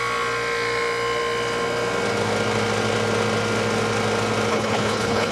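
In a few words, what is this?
compressor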